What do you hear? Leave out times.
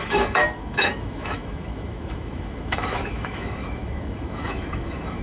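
Small metal bicycle headset parts clinking and tapping as they are handled and fitted at the frame's head tube: a run of sharp, irregular clinks.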